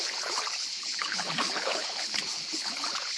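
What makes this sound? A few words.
kayak paddle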